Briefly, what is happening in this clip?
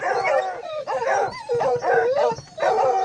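Hunting hounds baying and howling, several voices overlapping in long wavering cries.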